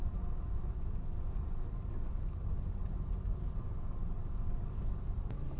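Steady low rumble of a car driving along a snow-covered road, heard from inside the cabin, with a single faint click near the end.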